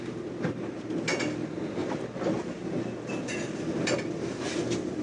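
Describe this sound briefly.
Inside a sailing catamaran's saloon while underway in a choppy sea: a steady rumble of the moving boat, with irregular clicks, knocks and rattles from loose fittings and gear as the hull is tossed about.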